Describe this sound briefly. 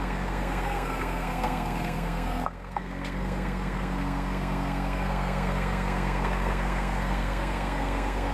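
Kubota loader tractor's diesel engine running steadily at idle.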